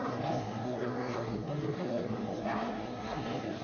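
Low voices talking in a room, with one short knock a little past halfway.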